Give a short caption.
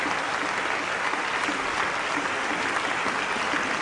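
Audience in a concert hall applauding steadily, without a break.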